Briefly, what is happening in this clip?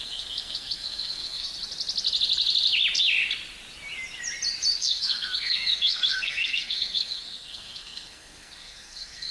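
Songbirds singing.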